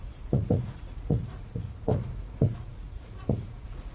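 A pen writing words by hand on a board: about nine sharp taps of the tip landing on the surface at an uneven pace, with short light scratching strokes in between.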